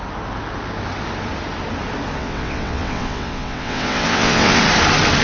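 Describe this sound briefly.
A car driving up.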